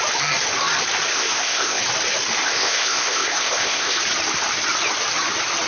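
Domestic geese and ducks, with a couple of faint short calls in the first second, over a steady background hiss.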